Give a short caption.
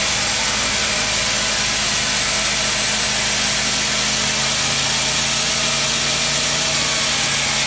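Sawmill saw running steadily and cutting through a large teak log: a loud, continuous machine whine and hum over the rasp of the blade in the wood, with no break.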